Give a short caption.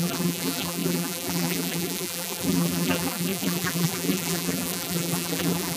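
Domestic cat purring close by while being stroked.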